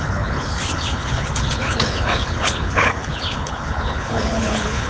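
Hedgehog chewing and smacking on tomato: a run of small, irregular clicks.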